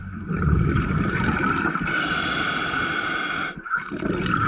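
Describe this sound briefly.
A diver breathing steadily through the mouthpiece, heard underwater.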